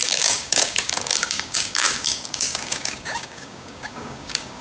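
Foil-and-plastic wrapper of an LOL Surprise ball crinkling and tearing as it is peeled off by hand: quick crackles, busiest in the first half, a lull, then a few more near the end.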